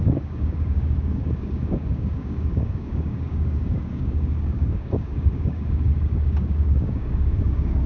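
Wind buffeting the microphone: a steady low rumble with a few short gusty thumps.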